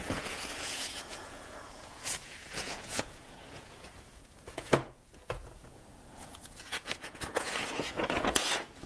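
Handling sounds on a tabletop art journal: a cloth wiping, paper and a stiff board rustling, with one sharp tap about four and a half seconds in. Near the end there is denser rustling as a flat board is pressed down over a stencil on the paper.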